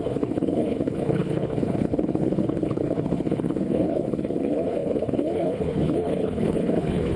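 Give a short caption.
Dirt bike engine heard close up from the bike itself, revving up and down again and again with the throttle as it rides a rocky trail. Loose rock clatters under the tyres.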